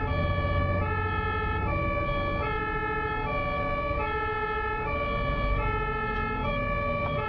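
German ambulance two-tone siren (Martinshorn) sounding continuously, alternating between two pitches about every two-thirds of a second, over a low road rumble from the moving vehicle.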